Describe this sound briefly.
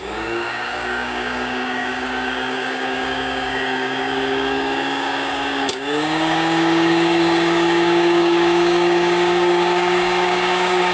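1970s Panasonic MX-280 blender running with an empty jar, stepped up through its push-button speeds.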